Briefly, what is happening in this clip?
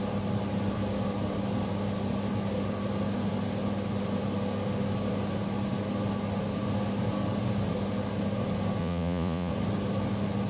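Steady hum of a running motor or appliance.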